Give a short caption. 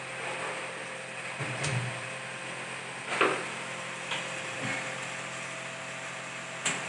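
Aluminium-framed glass kitchen cabinet doors being opened and shut by hand: a series of irregular clacks and knocks.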